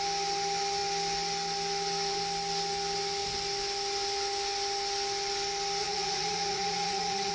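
CNC spindle running at 24,000 rpm with a 4 mm two-flute ball end mill taking a light parallel finishing pass across an aluminium block: a steady high whine over the hiss of the cut.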